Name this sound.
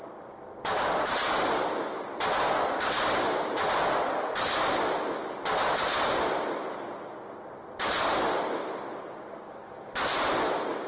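handgun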